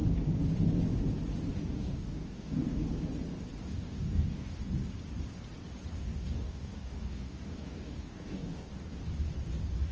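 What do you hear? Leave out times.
Thunderstorm ambience.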